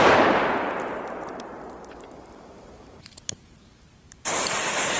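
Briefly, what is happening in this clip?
Firecracker going off.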